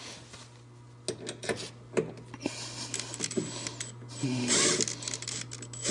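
Cordless driver running in several short bursts as it drives screws into a steel door hinge, with sharp clicks of the bit and screw between the bursts.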